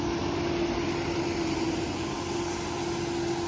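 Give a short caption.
Volvo FM 400 heavy-haul truck's diesel engine running under load at crawling speed, a steady drone with a constant hum, hauling a transformer on a multi-axle trailer.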